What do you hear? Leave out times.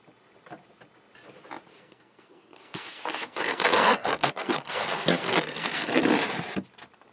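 Cardboard box and polystyrene foam packaging shell being handled and slid out of the box.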